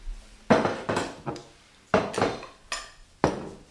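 About half a dozen knocks and clinks of small bowls and containers being picked up and set down on a kitchen countertop.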